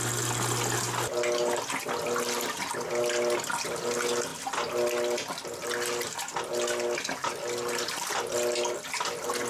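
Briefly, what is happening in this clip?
Electrolux LWI13 washing machine filling with water for its first rinse, water running into the tub over a steady low hum.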